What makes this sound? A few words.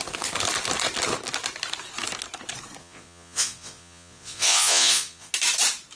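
wrapping paper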